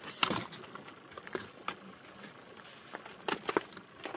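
Ice-fishing rod and reel being handled as a hooked fish is reeled up through the hole: a few scattered, irregular light clicks and rustles over a faint steady hiss.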